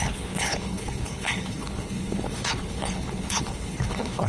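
A kitten chewing and smacking on a piece of food held in a person's fingers: irregular short clicks, roughly one a second, over a low steady hum.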